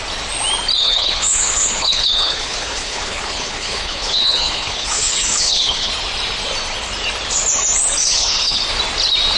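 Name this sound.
birds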